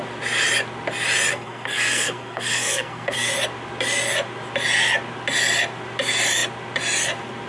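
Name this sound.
wood scraper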